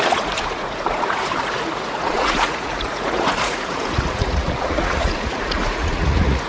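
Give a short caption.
Creek water rushing steadily over its bed.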